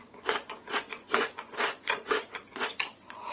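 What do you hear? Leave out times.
Close-miked chewing of crunchy radish kimchi.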